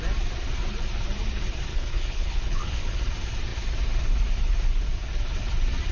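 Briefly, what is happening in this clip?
A vehicle driving at low speed, heard from inside: a steady low engine and road rumble with a haze of wind and road noise.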